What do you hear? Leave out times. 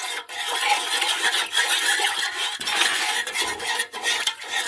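A spoon stirring sugar into warm water in a large metal pot, scraping continuously against the pot's bottom and sides while the sugar dissolves.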